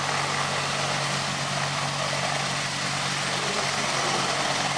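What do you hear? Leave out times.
AH-64 Apache attack helicopter lifting off and hovering low.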